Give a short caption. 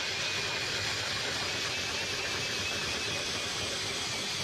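Powered ice auger boring through lake ice: a steady, loud grinding hiss of the blades cutting.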